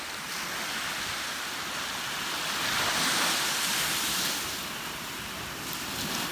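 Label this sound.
ocean waves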